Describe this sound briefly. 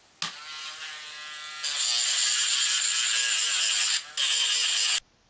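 Small handheld corded electric power tool running against a workpiece: a motor whine with a gritty scrape.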